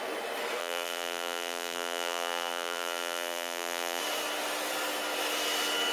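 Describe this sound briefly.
Small electric motors of a radio-controlled model Liebherr L576 wheel loader whining steadily as it drives and works its bucket.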